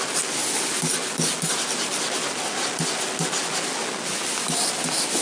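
Marker writing on a whiteboard: faint strokes with scattered light taps of the tip.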